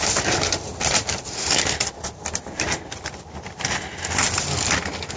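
Footsteps on a dirt path with a plastic bag rustling and crinkling while being carried, in a string of irregular short crackles.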